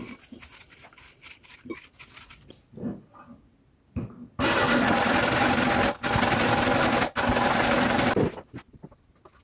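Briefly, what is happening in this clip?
Kitchen food-prep sounds: a knife faintly scraping as an apple is peeled.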